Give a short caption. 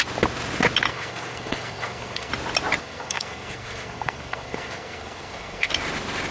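Sharp metallic clicks and clanks from a wrench on the crankshaft of a VW/Audi 1.8T short block on an engine stand as the engine is turned over by hand.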